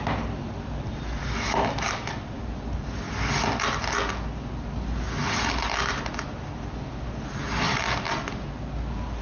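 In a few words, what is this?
kinetic sand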